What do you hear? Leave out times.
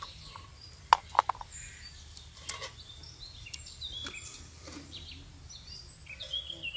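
Metal kettles and teapot knocking on a stone hearth.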